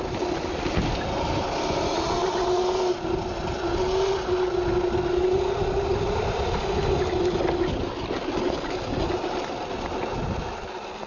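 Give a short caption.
Sur-Ron electric dirt bike under way: a steady electric-motor whine that drifts up and down with the throttle, over a rushing of wind and tyre noise.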